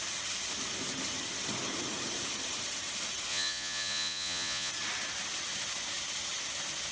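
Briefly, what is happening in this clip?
Metabo KFM 16-15 F electric edge-milling bevelling machine running under load as it cuts a 3 mm bevel along the edge of a steel plate: a loud, steady, hissing machine noise.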